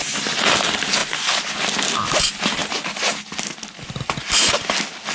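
Rustling and scraping of a backpack's gridded fabric as a stiff flat bar is pushed into its frame-stay pocket, with a few light knocks about three and a half seconds in.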